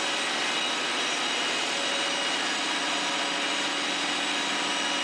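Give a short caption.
Solna D 390 web offset printing press running in production: a steady mechanical din with several steady whining tones from the rollers and drives.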